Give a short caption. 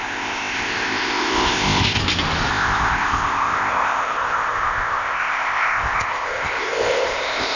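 Turbofan engines of a British Airways CityFlyer Embraer regional jet on landing approach, passing low.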